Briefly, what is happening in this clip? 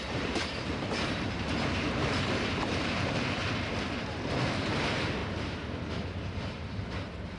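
Freight train of tank wagons rolling past, wheels clacking over rail joints in a steady stream of clicks.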